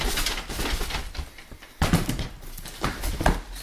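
A mid-tower computer case in its Styrofoam end pieces being shaken inside an upturned cardboard box, giving repeated knocks and rustles. There are heavy thumps about two seconds in and again near the end. The case stays stuck in the box.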